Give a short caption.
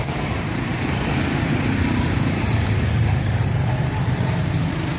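Steady street traffic noise.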